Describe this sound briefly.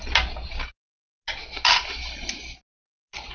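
MRE packaging being handled, plastic and foil crinkling. There is a quick run of sharp crackling clicks.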